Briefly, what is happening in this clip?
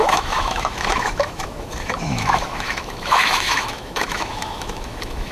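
Ice skimmer working in a fishing hole, clearing slush and broken ice: irregular sloshing of icy water with many sharp clicks and knocks of ice chunks against the metal scoop and the hole's edge.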